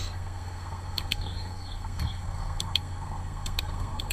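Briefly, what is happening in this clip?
Computer mouse clicking: single clicks and a quick run of clicks, over a steady low electrical hum. A few faint high chirps sound in the background.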